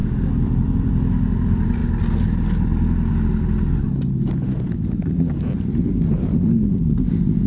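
Suzuki Bandit motorcycle's inline-four engine running at low revs as the bike slows and rolls to a stop, with a change in the engine note about three and a half seconds in.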